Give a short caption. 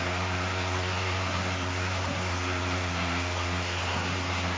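New Holland tractor's diesel engine running steadily while pulling a tine cultivator through tilled soil.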